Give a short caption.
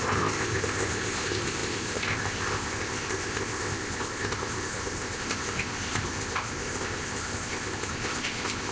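Chicken, shrimp, carrot and green beans sizzling in a non-stick frying pan while a wooden spatula stirs them, with a few light knocks of the spatula against the pan.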